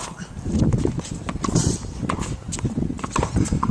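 Tennis rally on a hard court: a string of short knocks from racket strings hitting the ball and the ball bouncing on the court.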